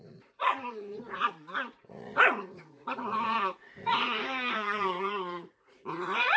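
A Cane Corso mother and her puppy wrestling and vocalizing during rough play as she disciplines him. There is a string of short pitched calls, then one long wavering call from about four seconds in, and a rising call near the end.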